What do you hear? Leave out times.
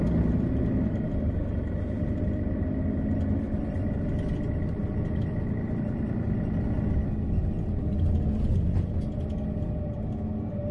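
Setra S415 NF bus's diesel engine running under way, its pitch rising and falling several times as the bus accelerates and eases off, with a steady high whine over it.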